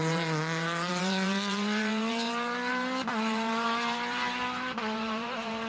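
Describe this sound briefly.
Peugeot 306 Maxi Kitcar rally car's high-revving 2.0-litre four-cylinder engine at full throttle, climbing in pitch through a series of quick upshifts.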